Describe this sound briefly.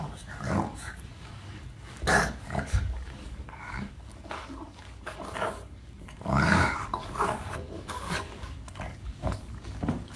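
A dog growling and grunting in play while it rolls and rubs itself along carpeted stairs, with scuffing of fur on carpet; the sounds come irregularly.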